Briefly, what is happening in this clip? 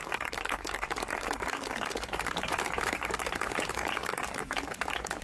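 Audience applauding, a dense patter of many hands clapping.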